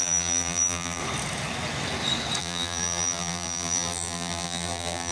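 Crickets trilling faintly in short, high-pitched spells of about half a second, with a few faint clicks.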